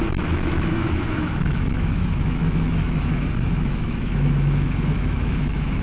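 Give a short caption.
Cummins ISBe four-cylinder diesel of an Agrale MT12.0 LE midibus under way.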